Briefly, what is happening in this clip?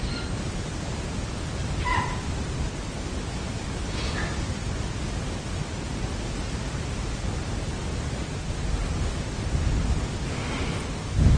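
Steady low room rumble in a large hall.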